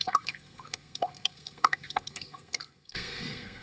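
A scatter of faint, irregular small clicks and ticks, followed from about three seconds in by a low steady hiss.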